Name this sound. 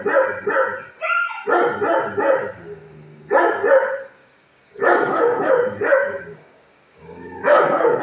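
dog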